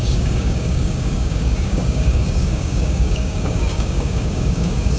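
Steady low rumble heard inside the upper-deck cabin of an Airbus A380 as it taxis after landing, with a faint hiss and a few small ticks over it.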